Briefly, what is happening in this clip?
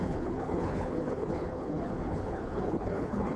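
Cabin noise of a Škoda 14Tr trolleybus under way: rattling body and fittings over road rumble, with steady whining tones.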